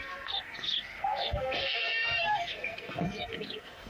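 A faint bleating call from a farm animal, lasting about a second, near the middle.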